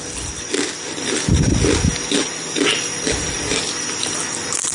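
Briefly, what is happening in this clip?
Someone bites into a crunchy fried breadfruit chip: a quick run of crisp crunches.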